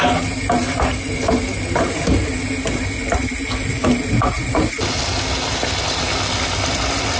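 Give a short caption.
Utensils clinking and knocking against cookware in about a dozen irregular strikes, over a steady low hum.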